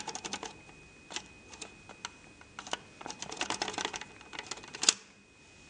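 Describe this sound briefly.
Fast bursts of mechanical clicking, like typing.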